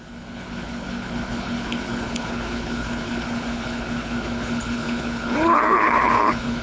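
A steady hum runs under the scene. About five and a half seconds in comes a person's high, squeaky voice, lasting about a second, of the kind put on for a hand puppet.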